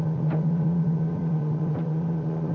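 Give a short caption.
Steady low machinery drone aboard a navy patrol boat, with a few faint knocks now and then.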